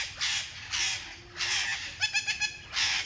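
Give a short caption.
A flock of budgerigars calling.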